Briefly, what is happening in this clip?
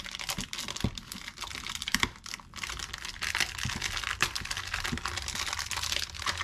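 A brand-new MoYu 6x6 speed cube being unwrapped and handled: its plastic wrapper crinkles, and the cube's plastic pieces click and clack in a dense, irregular run, like typing on a keyboard.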